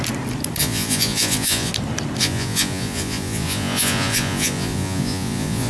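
A lock pick working the pin tumblers of a Gerda euro cylinder held under light tension: faint, irregular metallic clicks and ticks, the sharpest a little under one and a half seconds in.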